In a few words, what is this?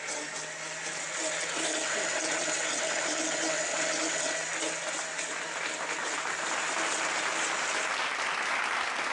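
blender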